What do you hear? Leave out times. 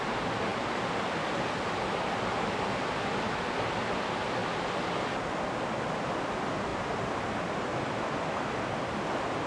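Shallow stream rushing over a rocky bed: a steady wash of water noise.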